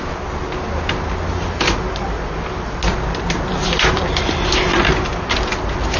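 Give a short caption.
Handling noise: irregular sharp clicks and light knocks of the plastic 3D printer, its cable and the plastic packaging being handled and moved about, about eight distinct clicks spread unevenly.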